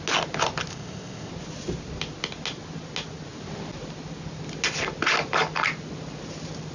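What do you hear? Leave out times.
Small plastic containers clicking and rattling as glitter and crumbled eyeshadow are shaken and tapped out onto clear slime. The sound comes in four short bursts of clicks.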